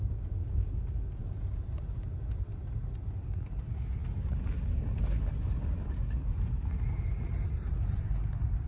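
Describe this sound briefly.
Steady low rumble of a vehicle driving on a snow-covered road, heard from inside the cabin: engine and tyre noise at an even cruising speed.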